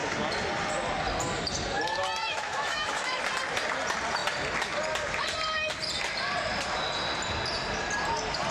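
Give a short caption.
Basketball game on a hardwood court: the ball bouncing and players moving, with shouted calls from players and onlookers, echoing in a large hall. Several brief high-pitched squeals sound during play.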